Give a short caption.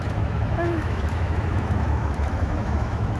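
Road traffic at an intersection: cars and a city bus passing with a steady engine rumble and tyre hiss.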